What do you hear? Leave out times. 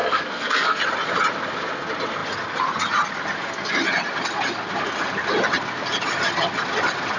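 Heavy rain beating on a car's windshield and roof, heard from inside the car: a steady rushing hiss with irregular louder spatters.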